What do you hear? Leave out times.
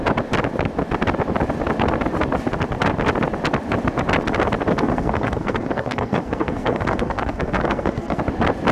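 Old tram running at speed through a tunnel: a steady rumble of wheels on rails with constant rattling and clatter, and some wind on the microphone.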